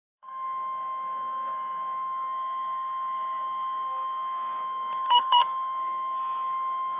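NOAA Weather Radio receiver sounding the warning alarm tone, a steady single-pitched tone with faint static, which signals that a warning broadcast is about to follow. It starts under half a second in and holds. Two short, louder beeps cut in about five seconds in.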